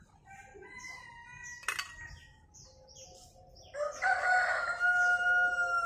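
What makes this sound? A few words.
rooster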